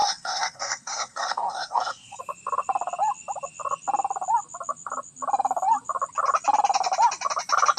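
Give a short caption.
White-breasted waterhens calling.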